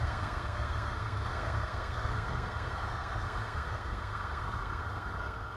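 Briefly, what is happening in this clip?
Motorcycle engine running with wind and road noise while riding.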